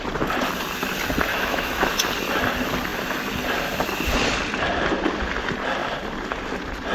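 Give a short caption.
Mountain bike being ridden on a dirt trail.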